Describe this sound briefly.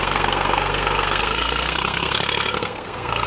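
IMT 542 tractor's three-cylinder diesel running hard while dragging a heavy oak log.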